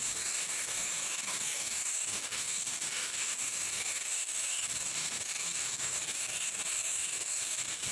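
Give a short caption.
Angle grinder with an abrasive cut-off disc cutting steel. After a few light clicks, the motor whines at a steady pitch in short spells that stop and start abruptly.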